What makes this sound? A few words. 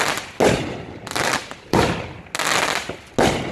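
fireworks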